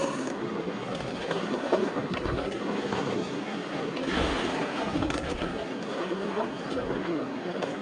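Shallow creek water running over rocks, a steady rush, with a quick run of light clicks right at the start and scattered small ticks through it; the rush swells slightly about four seconds in.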